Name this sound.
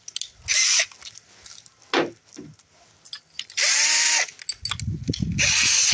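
drill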